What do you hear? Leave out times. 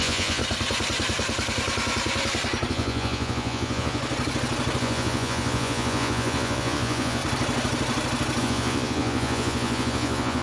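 Engine-driven homemade circular sawmill ripping a rain tree (trembesi) log lengthwise. The engine runs steadily throughout.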